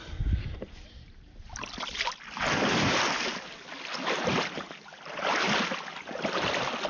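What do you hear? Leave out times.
Someone wading through a shallow creek in waders.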